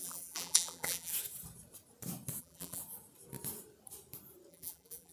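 Writing strokes: short, irregular, scratchy strokes, the loudest about half a second in.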